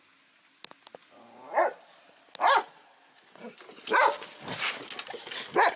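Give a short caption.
Boxer dogs barking in play.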